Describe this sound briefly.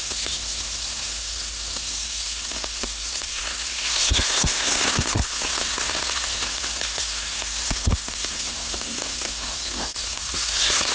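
Pieces of marinated shad sizzling in hot oil in a frying pan, the sizzle swelling a few times as more pieces go in. A few sharp clicks come from chopsticks placing and turning the pieces.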